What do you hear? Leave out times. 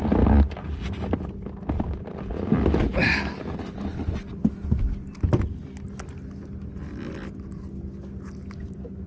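Scattered knocks, scrapes and clicks of an angler moving and handling a rod on a bass boat's deck, over a faint steady hum.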